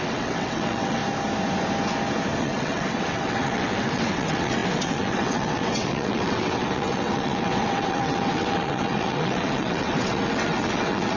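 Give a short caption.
ERNST PLUTON plate deburring machine running, a loud, steady mechanical noise with a constant hum.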